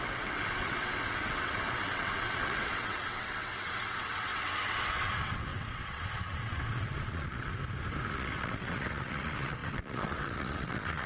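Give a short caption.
Steady drone of a jump plane's engine and propeller mixed with rushing air at the open door.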